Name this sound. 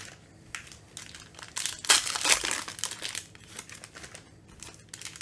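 pack wrapper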